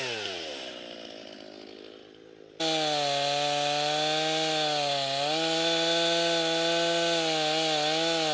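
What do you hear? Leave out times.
Stihl gas chainsaw crosscutting through a log, its engine running steadily under load.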